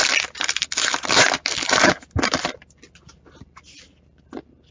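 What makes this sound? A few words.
card pack wrapper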